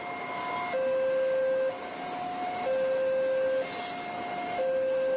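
Railway level-crossing warning alarm sounding a two-tone signal, a lower and a higher tone alternating about once a second, over the rumble of a freight train of tank wagons passing over the crossing.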